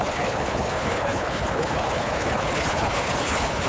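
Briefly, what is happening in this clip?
Wind buffeting the microphone: a steady, unbroken rumble with hiss over it, never letting up.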